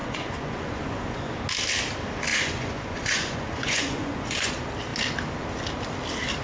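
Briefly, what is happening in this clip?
Gorilla biting and chewing crisp green leafy stalks.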